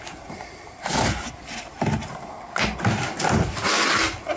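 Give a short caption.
Rubber seal and trim around a car's rear quarter window being pulled and worked by gloved hands: scattered rubbing, scraping and clicks.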